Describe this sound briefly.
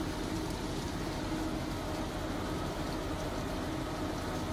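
Steady machinery drone on a fishing trawler's deck, with a constant low hum, together with the wet slithering of a mass of fish pouring out of the trawl net into the steel hopper.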